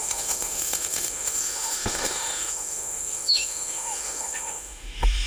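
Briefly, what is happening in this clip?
Small birds chirping over a steady high-pitched whine.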